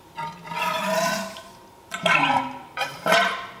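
Old hydraulic fork oil glugging out of an upturned Harley-Davidson 49 mm front fork tube into a plastic drain pan. It starts about half a second in and comes in three gurgling spells with short gaps between them.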